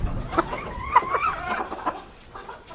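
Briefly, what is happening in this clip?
Chickens feeding: many quick, sharp pecking taps, with clucking calls now and then.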